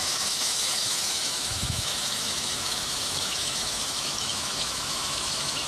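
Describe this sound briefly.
Masala-coated rohu fish steaks sizzling in hot mustard oil in a frying pan.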